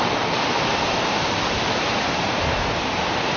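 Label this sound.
wind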